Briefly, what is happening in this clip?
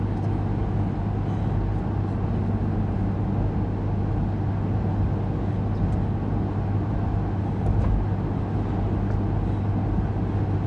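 Steady cabin noise of a car driving on a highway: engine and tyre drone with a constant low hum.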